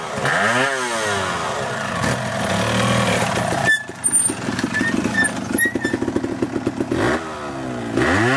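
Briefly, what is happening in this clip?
Trials motorcycle engine running and being revved.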